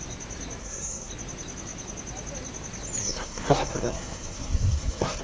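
An insect trilling steadily: a fast, even pulsing of one high note. A short falling chirp comes about three seconds in. A few sharp clicks and low thumps follow around three and a half to five seconds in, and these are the loudest sounds.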